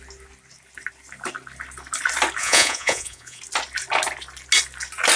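Metal ladle stirring thick chicken gravy in an open pressure cooker pot: the liquid sloshes while the ladle scrapes and knocks against the metal sides, starting after a short quiet, with the sharpest knocks about two and a half and four and a half seconds in.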